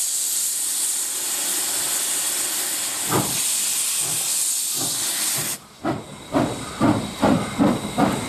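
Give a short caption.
Er-class 0-10-0 steam locomotive getting under way.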